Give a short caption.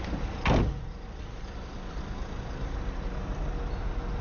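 Fiat Doblo van doors being handled over a steady low rumble.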